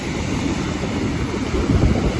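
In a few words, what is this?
drone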